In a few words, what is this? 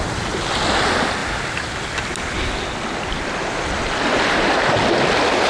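waves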